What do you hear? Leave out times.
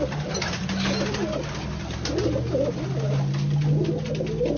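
Domestic pigeons cooing continuously, several birds at once, with occasional quick wing flaps as birds fly in and land.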